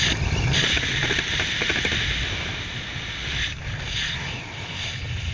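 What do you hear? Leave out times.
Wind roaring over a helmet-mounted action camera's microphone in skydiving freefall.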